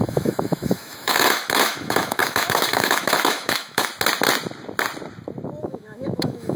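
A pack of Cutting Edge ladyfinger firecrackers going off. After some softer crackles, a rapid, irregular string of sharp small bangs starts about a second in and runs for roughly four seconds, with one more bang near the end.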